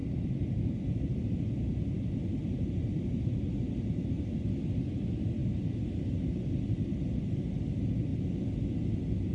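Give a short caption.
Steady low cabin rumble of an Airbus A320-family jet airliner climbing after takeoff: engine and airflow noise heard from inside the passenger cabin, even in level throughout.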